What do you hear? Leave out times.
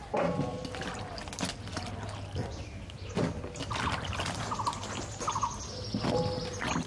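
Cut eggplant pieces being rinsed and handled by hand in water in steel bowls: splashing, dripping and pieces clicking against the metal.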